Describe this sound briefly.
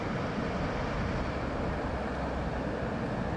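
Steady rushing outdoor noise with a low rumble underneath.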